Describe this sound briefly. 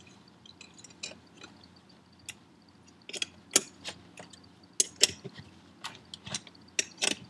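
Light metallic clicks and ticks of small steel bolts and a small wrench being worked against a turbocharger's compressor housing as it is bolted to the center cartridge.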